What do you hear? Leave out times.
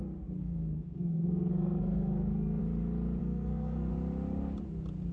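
2019 Ford Mustang GT's 5.0-litre V8 in track mode, heard from the driver's seat with the top down.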